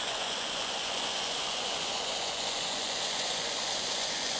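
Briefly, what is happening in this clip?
Shallow mountain stream rushing over rocks.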